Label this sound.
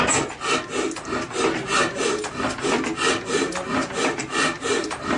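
diesel engine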